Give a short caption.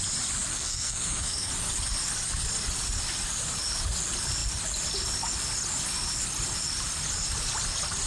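Insects chirping in the fields.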